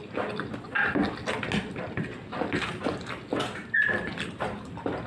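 Close-up chewing and lip-smacking as a person eats rice with sayur asem, a tamarind vegetable soup. Irregular wet mouth clicks run throughout, with a few louder smacks or slurps scattered through.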